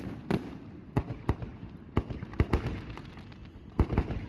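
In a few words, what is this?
fireworks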